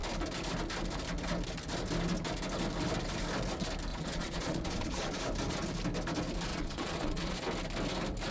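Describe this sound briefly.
Hailstones pelting a car's roof and windscreen, heard from inside the car: a loud, dense, steady clatter of countless small hits.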